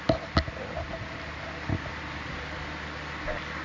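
Steady hiss and low hum of equipment and air handling in a ship's ROV control room, with two sharp clicks within the first second and a faint knock about two seconds in.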